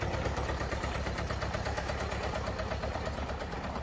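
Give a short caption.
Bobcat S250 skid steer's 75 hp Kubota diesel engine running steadily with a fast, even pulsing as the machine drives and turns. The engine is listed as smoking and having a tap.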